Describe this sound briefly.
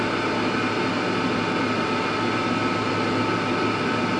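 A laser machine working on a phone's back glass while a fume extractor fan draws air from its enclosure: a steady blowing hum with a thin, high, steady whine.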